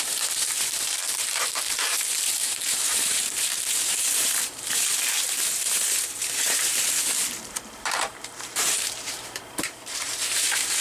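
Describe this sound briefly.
Plastic bubble wrap crinkling and rustling in the hands as it is pulled off and balled up, with many short sharp crackles throughout.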